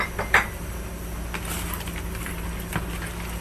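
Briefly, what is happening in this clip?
A few light clicks and knocks.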